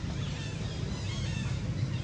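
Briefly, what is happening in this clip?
Birds chirping now and then in short, scattered calls over a steady low rumble of outdoor background noise.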